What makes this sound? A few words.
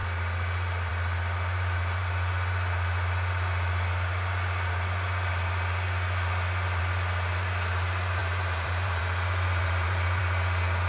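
tractor engine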